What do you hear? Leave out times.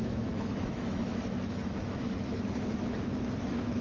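Jet boat's big-block Ford V8 running steadily under way.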